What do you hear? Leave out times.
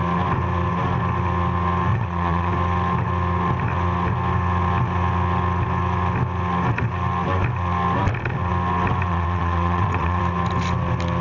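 Racing powerboat's engine running hard, heard from on board with wind and rushing water.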